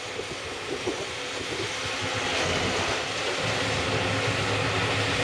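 Tyre shredding machine and its discharge conveyor running, with a wheeled excavator's engine, making a steady loud mechanical din with a constant low hum. It grows a little louder about one and a half seconds in.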